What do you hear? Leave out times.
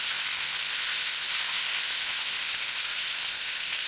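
Sliced garlic, onion and tomato frying in hot oil in a pan: a steady sizzle with small crackles through it, the tomato softening in the heat.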